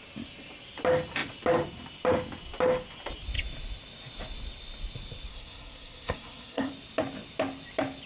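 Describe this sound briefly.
Hollow, ringing knocks on bamboo as crossbars are driven into slots cut in bamboo posts.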